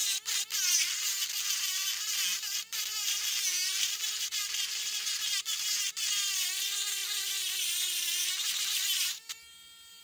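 Dremel rotary tool with a thin bit grinding into fossil shell rock: a high-pitched whine with a gritty rasp, its pitch wavering as the bit bites. About nine seconds in, the bit lifts off and the tool spins free, quieter and cleaner in tone, for about a second, then bites into the rock again near the end.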